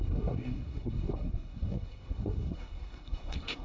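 Indistinct voices of people close by, with rumbling handling noise on the microphone and a brief rustle near the end.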